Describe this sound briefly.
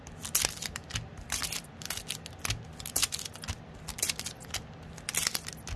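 Foil trading-card pack wrappers crinkling and rustling as a stack of packs is handled and slit open with a knife: a steady run of short crackles, tears and scrapes.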